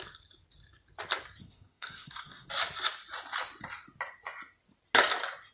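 A foil cat-food tray scraping and clattering on stone paving as a cat eats from it and shoves it about: a few short scratchy scrapes, the loudest a little after four and a half seconds in.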